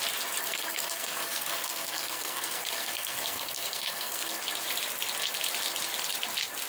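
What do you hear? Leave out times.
Heavy rain falling steadily, a dense hiss of drops hitting the ground with sharper individual drop ticks scattered throughout.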